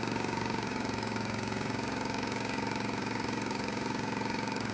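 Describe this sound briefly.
Compressed-air engine running steadily under an automatic speed controller. Its sound changes in steps several times as the controller opens and closes the air valves, bringing the speed up to about 1,400 rpm and back down toward a 1,000 rpm target.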